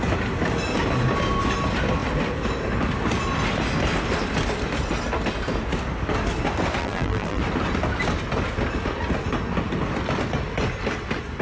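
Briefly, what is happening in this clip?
Steam locomotive Robert Dollar #3 approaching with a bell ringing at a steady pace.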